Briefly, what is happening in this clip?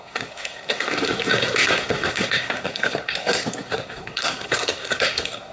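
Clear plastic packaging of Christmas baubles crinkling and crackling as it is handled and pulled open, in many irregular sharp clicks with short pauses.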